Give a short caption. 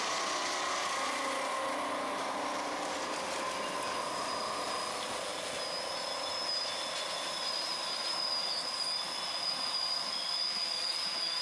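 Passenger train cars rolling past on a curve with steady, high-pitched wheel squeal.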